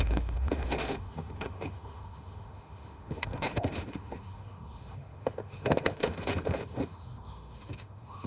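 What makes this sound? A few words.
dove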